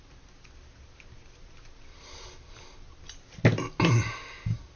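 A few faint ticks of a small screwdriver turning a screw in a spinning reel, then, about three and a half seconds in, a man clears his throat with a short, rough sound, followed by a smaller one just after.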